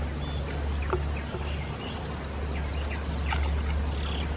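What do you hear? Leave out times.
Outdoor countryside ambience: a steady, pulsing high insect trill throughout, with scattered short bird chirps.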